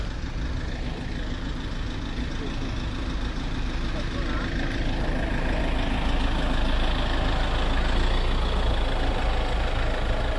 "Valentino Park Friday afternoon summer soundwalk and soundscape 17 (3) months later in the time of COVID19": soundwalk & soundscape
Chapter CLXXXII of Ascolto il tuo cuore, città. I listen to your heart, city
Friday, August 27th, 2021. San Salvario district Turin, to Valentino park and back, long time after emergency disposition due to the epidemic of COVID19.
Start at 3:19 p.m. end at 4:12 p.m. duration of recording 52’51”
Walking to a bench on riverside where I stayed for few minutes.
As binaural recording is suggested headphones listening.
The entire path is associated with a synchronized GPS track recorded in the (kmz, kml, gpx) files downloadable here:
Similar paths:
10-Valentino Park at sunset soundwalk and soundscape
171-Valentino Park at sunset soundwalk and soundscape 14 months later
Piemonte, Italia